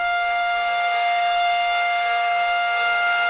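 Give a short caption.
Federal Signal Model 7 outdoor warning siren sounding the Alert signal: one loud, steady tone that holds its pitch.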